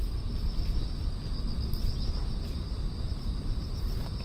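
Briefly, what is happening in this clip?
A steady, high-pitched chorus of insects chirring, with scattered faint clicks of deer tearing and chewing grass close to the microphone.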